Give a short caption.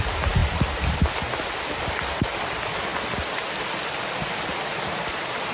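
Steady light rain falling on forest foliage, an even hiss with sharp ticks of single drops hitting leaves now and then.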